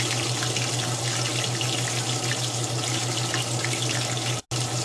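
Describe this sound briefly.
Chicken wings frying in hot oil in a cast iron skillet: a steady sizzle over a steady low hum.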